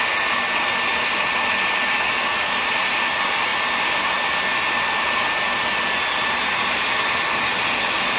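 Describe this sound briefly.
Dyson Airwrap hair styler with a curling barrel attached, running steadily at a high airflow setting: a rushing blast of air with a thin, steady high whine from its motor.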